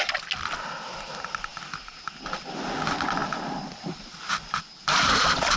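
Fishing tackle being handled in a small boat: scattered sharp clicks and knocks, the sharpest about half a second in. Then, about five seconds in, a louder rushing noise with fast ticks starts suddenly.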